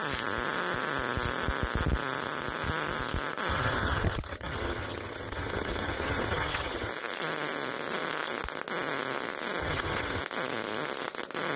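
MIG welding arc from a Miller 211 running a bead on thin auto body sheet metal at voltage setting 4: a steady crackle broken by popping, the arc sound inconsistent, a sign the voltage is still too low. It starts at once and cuts off suddenly near the end.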